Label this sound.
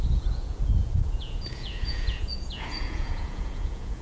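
wind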